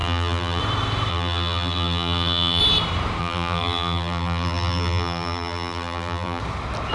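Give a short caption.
TVS Apache motorcycle engine running steadily while riding through city traffic, heard from the rider's seat.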